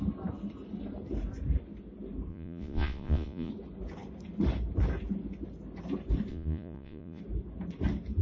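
Hong Kong double-decker electric tram running along street track, heard from inside the car: a low rumble with irregular knocks and rattles, the strongest about halfway through.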